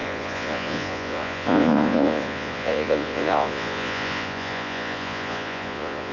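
Heavy machinery's diesel engine running steadily at low revs on a demolition site, a low drone with a faint steady hum, while voices speak briefly in the background.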